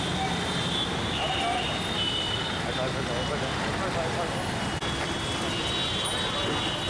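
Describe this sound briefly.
Steady city street traffic: motorcycles, scooters and auto-rickshaws running past at a junction, with several short high-pitched beeps at intervals.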